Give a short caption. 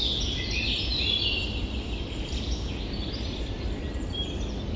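A dense chorus of many birds chirping and calling, the calls overlapping without a break, over a steady low background rumble.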